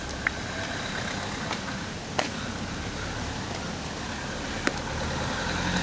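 Street ambience: a steady low rumble of distant traffic, with a few sharp clicks.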